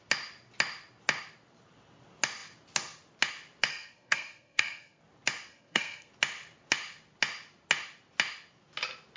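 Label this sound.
hammer on anvil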